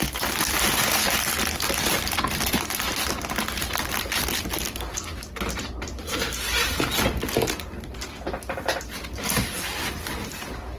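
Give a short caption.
Plastic packaging and zip pouches crinkling and rustling as they are handled and pushed into a plastic storage crate on a shelf, with small irregular clicks and knocks throughout.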